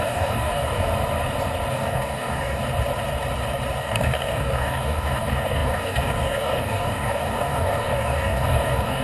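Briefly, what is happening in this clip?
Steady rush of wind on a moving bicycle's camera microphone, mixed with tyre and road noise as the bike rolls along.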